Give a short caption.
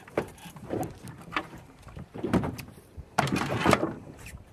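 Water slapping and knocking against a small boat's hull in an irregular series of short bursts.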